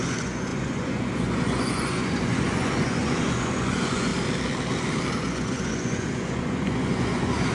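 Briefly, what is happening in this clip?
Several 1/10-scale electric dirt oval RC cars with 17.5-turn brushless motors racing: a steady mix of high motor and gear whines that keep rising and falling as the cars accelerate and back off around the oval.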